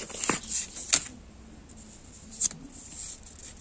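UNO cards being handled: a light rustle in the first second with a few sharp card clicks, and one more click about two and a half seconds in.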